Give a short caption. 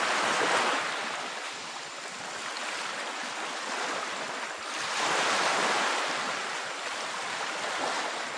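Waves breaking on a beach.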